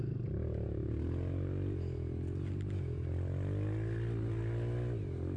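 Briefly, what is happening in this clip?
Off-road motorcycle engine running continuously, its pitch dipping and climbing again and again as the throttle is rolled off and back on.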